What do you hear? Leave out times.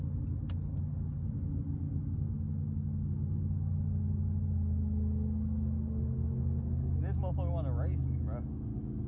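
SRT 392's 6.4-litre HEMI V8 heard from inside the cabin on the move.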